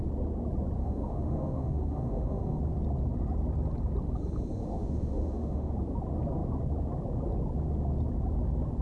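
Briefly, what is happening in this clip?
Steady low rumble of river current heard from underwater, most of it deep and dull.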